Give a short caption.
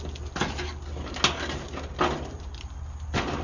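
Hot charcoal briquettes being raked and spread with a grill tool across the metal firebox of a grill: irregular scraping, clinking and knocking of coals and tool against metal.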